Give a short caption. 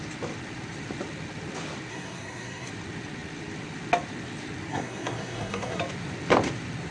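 Hammer tapping on the steel parts of a table saw to shift its alignment forward or back for a square cut.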